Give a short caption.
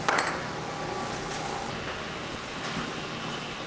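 Meat cleavers chopping through pig carcass bones (ribs and backbone) on plastic cutting boards.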